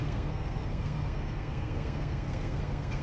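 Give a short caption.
Cab interior of a semi truck cruising at highway speed: steady low diesel engine drone mixed with road and wind noise.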